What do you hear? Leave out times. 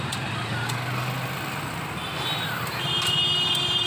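Large knife chopping into a green coconut on a wooden block: a series of sharp, irregular strikes as the husk is cut open, over a steady hum of road traffic.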